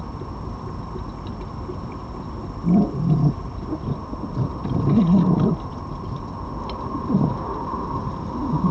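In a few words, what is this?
fox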